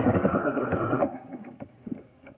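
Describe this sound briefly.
Electric sewing machine stitching a straight seam around the edge of a cloth face mask.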